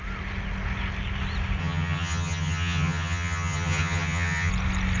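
Low steady drone of a diesel locomotive approaching in the distance, with birds chirping over it. From about two seconds in, a thin high ticking repeats about three times a second.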